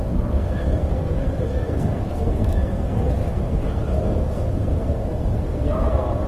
Düsseldorf, airport, luggage transportation belt - düsseldorf, airport, luggage transportation belt
the sound of the luggage transportation belt. in tje distance waiting and talking travellers.
soundmap nrw - social ambiences and topographic field recordings